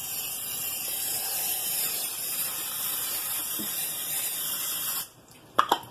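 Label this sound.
cooking spray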